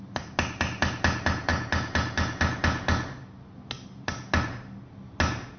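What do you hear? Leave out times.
Hammer tapping a line chisel into a metal pendant, pushing a groove into the metal rather than cutting material away. One strike.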